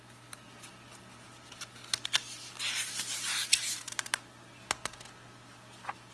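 Pages of a paperback picture book being turned by hand: a rustling swish of paper about two and a half seconds in, with scattered light clicks and taps of the pages and cover around it. A steady low hum runs underneath.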